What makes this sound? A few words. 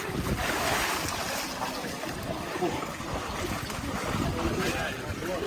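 water splashing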